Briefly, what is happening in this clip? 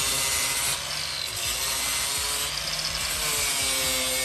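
Electric angle grinder with a sanding disc, running as it sands the edge of a speaker cutout in a wooden subwoofer box.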